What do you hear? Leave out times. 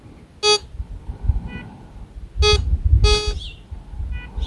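Metal detector beeping: a dozen or so short, separate tones at a steady pitch, a few of them louder, each beep the detector signalling metal under the search coil.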